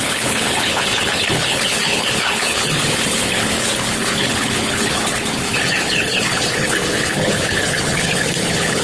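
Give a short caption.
Water pouring and splashing steadily as bats are rinsed by hand over leaves in a wicker basket, with chickens clucking and crowing in the background.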